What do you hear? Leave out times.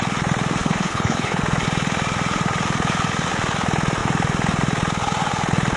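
Band saw running steadily while its blade cuts through a thick block of wood.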